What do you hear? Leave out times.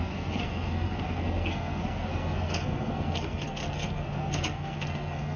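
Shantui crawler bulldozer's diesel engine running steadily as it works.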